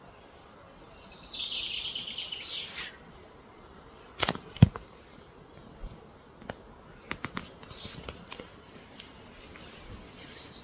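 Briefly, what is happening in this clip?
Small birds singing in several bouts of fast, falling trills over a steady outdoor hiss.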